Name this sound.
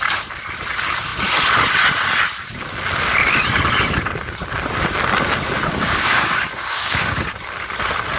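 skis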